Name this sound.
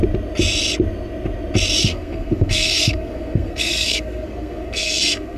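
barn owl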